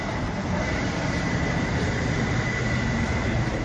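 Steady city street background noise, a low traffic-like rumble with a thin, steady high tone running through it.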